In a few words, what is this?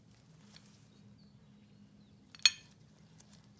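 spray can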